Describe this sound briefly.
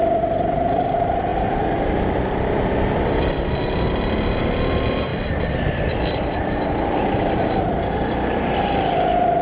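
Go-kart motor running hard during laps, its pitch falling and climbing back again and again, over a steady loud rumble.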